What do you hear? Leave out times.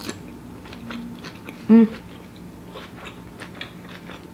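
A person chewing a mouthful of nori-wrapped vegan sushi bake.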